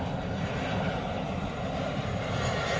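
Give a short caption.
Jet airliner engines on approach.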